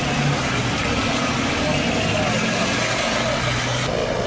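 Crowd voices murmuring over a steady vehicle engine hum. About four seconds in, the sound cuts abruptly to a helicopter's rotor noise.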